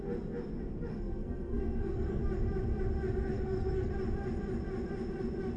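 A passenger train rolling slowly past just below, a steady drone from its locomotive with a low rumble of the cars, growing a little louder about one and a half seconds in.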